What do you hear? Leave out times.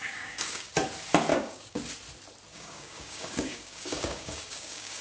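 Plastic bag wrapping rustling and crinkling as wrapped hedge-trimmer parts are lifted out of a cardboard box, with knocks and bumps as the parts and box are handled. The sounds come in irregular bursts.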